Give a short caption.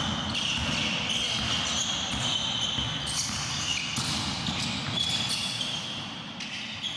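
Basketball bouncing on a hardwood court during play, with players' indistinct voices in the gym hall.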